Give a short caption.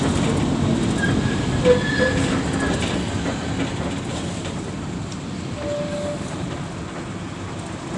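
Steady rumble of a moving road vehicle heard from inside, with street traffic noise and a few brief tones, which may be horns.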